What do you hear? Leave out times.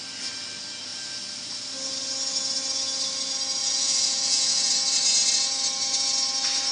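CNC router's horizontal drilling spindle running at high speed and boring holes into the edge of a wood panel, a steady whine over a hiss of cutting and dust extraction.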